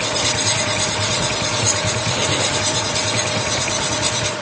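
Steel edge of a damascus chef knife being stroked back and forth on a Shapton Kuromaku 2000-grit whetstone: a faint, continuous scraping hiss that rises and falls with each stroke, then stops near the end.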